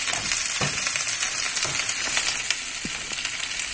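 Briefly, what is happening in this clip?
Chopped fresh spinach frying in hot oil in a pan with onion and garlic: a steady sizzle, with scattered knocks of a wooden spoon stirring against the pan.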